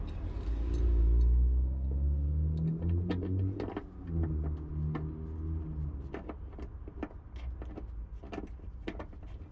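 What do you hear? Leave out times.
Scattered metallic clicks and clinks as a car battery's metal tie-down bracket is fitted and its bolt is turned with a 12 mm socket ratchet.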